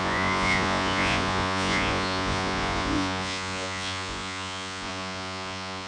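Outdoor ambience with birds chirping a few times over a steady background hiss. A low hum comes in near the end.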